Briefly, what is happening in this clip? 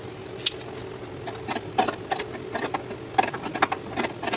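A run of irregular light clicks and clinks of tools and metal parts being handled, ending in one sharp metallic click, over a steady low background hum.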